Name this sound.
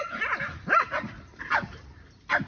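dog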